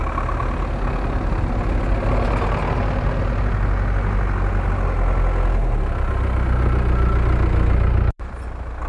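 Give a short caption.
Off-road vehicle engines running in snow.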